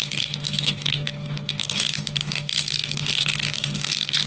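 Metallised plastic wrapper of an Alpenliebe Juzt Jelly candy crinkling and crackling as fingers tear it open: a dense run of small crackles that eases briefly about one and a half seconds in.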